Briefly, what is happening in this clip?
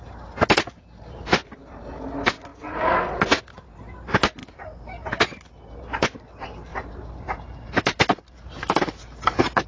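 A mallet striking a hole punch through leather, punching a row of stitching holes.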